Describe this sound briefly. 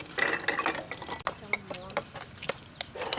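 Boiled duck eggs and utensils tapping and clinking against a steel bowl and small ceramic dishes: many sharp, irregular clicks.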